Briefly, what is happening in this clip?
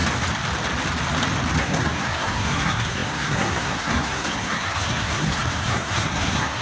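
Steady heavy rain pattering on surfaces.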